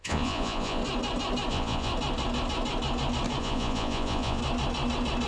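Starter cranking the lifeboat's inboard engine, a fast, even beat of compression strokes that sets in suddenly about a quarter second in; the engine turns over without catching.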